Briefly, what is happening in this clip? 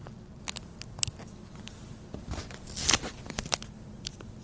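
Phone being handled close to its microphone.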